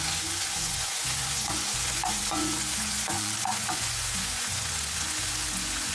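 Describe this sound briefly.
Diced onions and bell peppers sizzling in hot oil in a stainless steel frying pan while a spatula stirs them, scraping and clicking against the pan.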